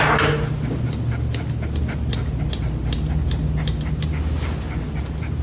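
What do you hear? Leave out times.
Thinning shears snipping through a dog's coat.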